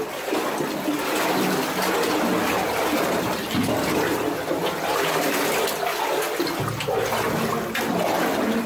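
Muddy floodwater in a mine adit sloshing and splashing as someone wades through it, in uneven surges.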